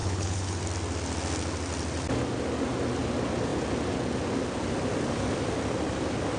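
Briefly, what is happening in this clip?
Avro Lancaster Mk X's four Packard Merlin V-12 engines running together on a ground run, a loud steady drone with no break.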